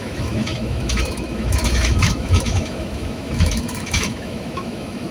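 Inside a moving vehicle's cab: a steady low engine and road rumble, with irregular clicks and rattles scattered through it.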